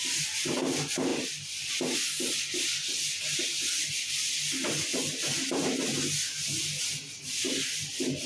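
A duster wiped back and forth across a chalkboard, rubbing off chalk writing in a series of quiet, irregular scrubbing strokes.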